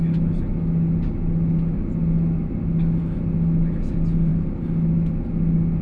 Noise inside the train, Train voice message broadcasting, Dialogue between tourists, Mobile voice, Binaural recordings, Zoom H4n+ Soundman OKM II